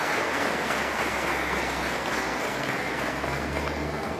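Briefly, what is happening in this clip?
A crowd applauding.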